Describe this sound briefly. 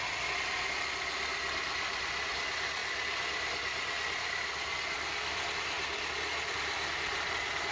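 Freshly rebuilt Ford 2.0 Pinto four-cylinder overhead-cam engine idling steadily. It runs a little tappy on valve clearances that are only at their first setting.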